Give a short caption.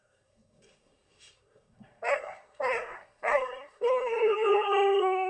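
Border collie howling: a run of short, sharp barks.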